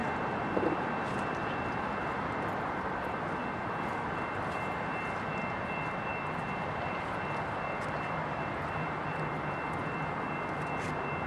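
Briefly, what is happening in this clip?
Steady traffic noise from the freeway overpass above the tracks.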